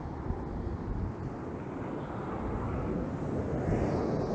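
Surf washing up the beach, the rush of water building and growing louder toward the end, with wind rumbling on the microphone.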